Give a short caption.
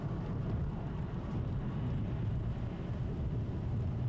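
A heavy truck's diesel engine drones as it drives along the snowy highway.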